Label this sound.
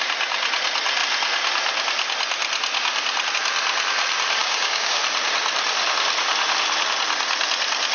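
tractor engine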